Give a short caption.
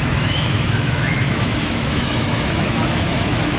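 Outdoor ambience: a steady low rumble under a thin, continuous high-pitched whine, with a few faint short chirps.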